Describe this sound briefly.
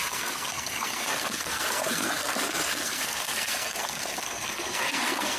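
Shovel chopping and scraping into wet mud and shallow water, with irregular splashes, as a dirt plug is broken to let pond water run down a dug trench.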